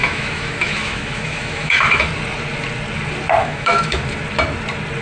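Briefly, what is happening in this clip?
Cubed pork belly hitting hot oil and onions in a stainless steel pot and sizzling, loudest just after it goes in and slowly dying down.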